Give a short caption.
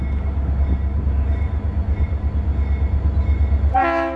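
Norfolk Southern EMD SD40-2 locomotive leading a freight train past, sounding its air horn in several blasts.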